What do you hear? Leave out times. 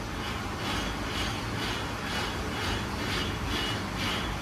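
Belt-driven lathe running.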